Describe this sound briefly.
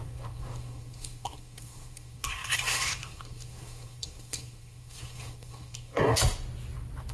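Large vintage Chinese cleaver chopping red onion on a wooden cutting board: quick runs of knocks as the blade goes through the onion onto the wood.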